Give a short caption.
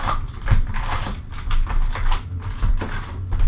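Hockey card packs being torn open by hand, their wrappers crinkling and crackling in irregular bursts, with cards shuffled and handled, over a low steady hum.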